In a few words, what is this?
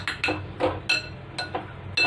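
spoon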